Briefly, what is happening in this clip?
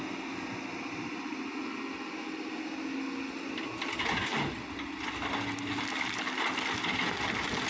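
Hydraulic excavator's diesel engine running.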